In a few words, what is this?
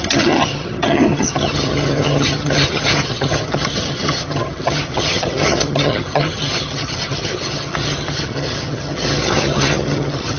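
wiping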